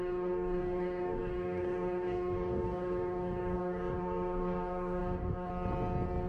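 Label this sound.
ship horn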